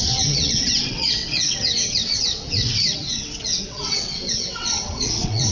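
Many birds chirping at once in the trees, a dense chatter of short, quickly falling chirps, with a low rumble beneath.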